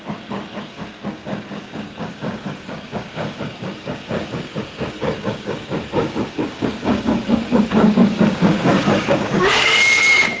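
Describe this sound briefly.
WD Austerity steam locomotive 90775 working a goods train towards the camera, its exhaust beating in an even rhythm, with steam hissing, that grows louder and a little quicker as it nears.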